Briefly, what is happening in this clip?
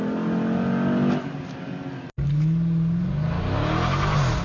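Dodge 6.4-litre Hemi V8s at full throttle on 0–60 mph runs, heard from inside the cabin. The first is a 2012 Charger SRT8 with a 5-speed automatic.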